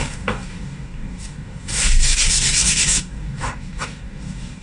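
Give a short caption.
Plastic-gloved hands and a metal spoon handling empanada dough and pork filling on a plastic cutting board.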